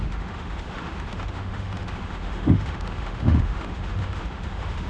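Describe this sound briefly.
Rain on a car being driven through city streets.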